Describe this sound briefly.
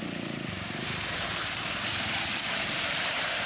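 Diesel engine of a laden Mitsubishi Fuso Canter truck running steadily under load as it pulls through deep mud.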